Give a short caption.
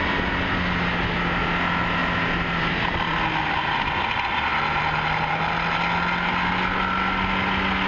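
Rover K-series VVC four-cylinder engine in a Mini at racing speed. The revs climb and fall back through gear changes.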